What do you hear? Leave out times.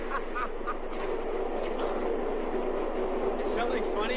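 Steady rumble of a moving subway train heard from inside the car, with men's voices talking and laughing over it.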